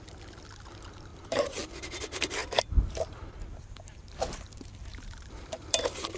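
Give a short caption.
A steady low rumble of wind on the microphone.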